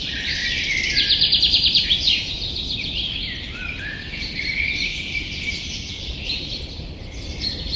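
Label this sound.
birds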